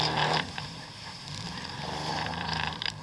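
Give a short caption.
Jet ski engine running at speed, its low note swelling and easing off in several surges, some rising in pitch as the throttle opens. Under it runs a steady rush of wind and water spray.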